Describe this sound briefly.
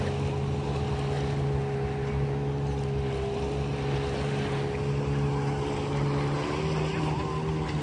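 Motorboat engine running steadily.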